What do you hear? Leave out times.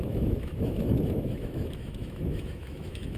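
Rumbling wind and movement noise on a body-worn action camera's microphone as the wearer moves over rough ground, with a few faint clicks.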